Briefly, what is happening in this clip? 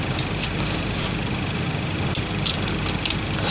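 Small scissors snipping through cardstock in short, quiet cuts, working closely around a stamped word. The snips come irregularly.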